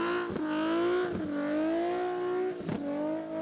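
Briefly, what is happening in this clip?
Sports car engine held at high revs during a burnout and donuts.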